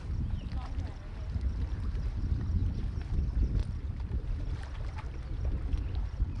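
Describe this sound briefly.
Wind buffeting the microphone as a heavy, uneven low rumble over the lakeshore.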